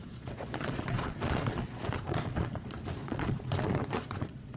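Irregular crinkling and rustling with light taps and clicks, from cross-stitch works in progress and their project bags being handled.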